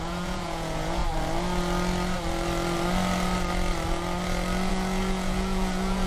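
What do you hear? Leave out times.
Gasoline chainsaw running at high speed as its bar cuts into a large wooden log, a steady high engine note.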